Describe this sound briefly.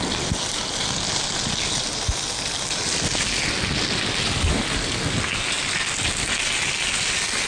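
Salmon fillets sizzling on a hot ridged grill pan, a steady hiss that swells and eases a little, with a few short clicks and knocks as metal tongs move and turn the fillets on the pan.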